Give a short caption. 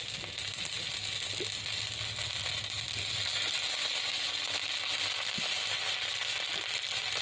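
Garlic cloves sizzling in hot oil in a metal wok, a steady frying hiss with a few faint clicks, as the cloves brown.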